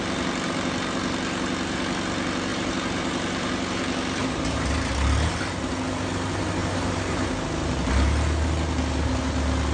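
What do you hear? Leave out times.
Caterpillar D2 crawler tractor engine running steadily.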